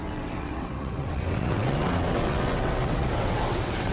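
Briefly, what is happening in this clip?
Car engine running steadily.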